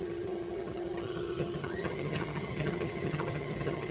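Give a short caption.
Stand mixer motor running with its paddle beating thick cookie dough: the final mix after the last dry ingredients go in. A steady hum.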